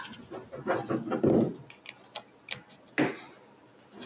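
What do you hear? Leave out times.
Guitar pick prying the plastic front of an iPod (model A1136) away from its metal back case: sharp plastic clicks.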